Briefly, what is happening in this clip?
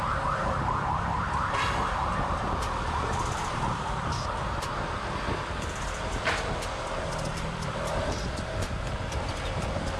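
Honda RS 125 FI's single-cylinder engine running at road speed, under steady wind and traffic noise, picked up by a camera mounted on the moving motorcycle.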